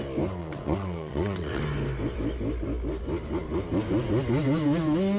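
Off-road motorcycle and quad engines revved in quick blips, the pitch swinging up and down several times a second, with a longer rising rev near the end that cuts off suddenly.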